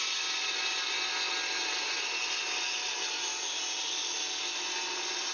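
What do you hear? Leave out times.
Portable table saw running and ripping a block of hardwood.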